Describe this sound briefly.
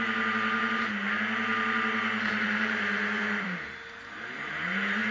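F50 racing hovercraft's engine and thrust fan running hard at a steady high pitch.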